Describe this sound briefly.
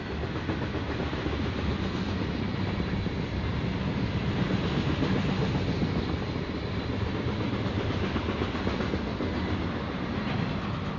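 Freight train cars (double-stack well cars and tank cars) rolling past: a steady rumble of steel wheels on the rails with a clickety-clack over the rail joints.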